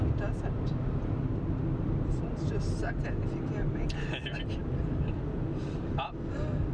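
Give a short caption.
Car engine and tyre noise heard from inside the cabin while driving, a steady low rumble.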